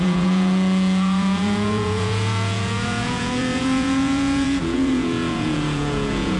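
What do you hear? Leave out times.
Turbocharged Opala race car engine running loud at high revs.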